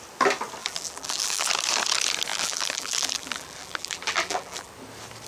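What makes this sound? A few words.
crinkling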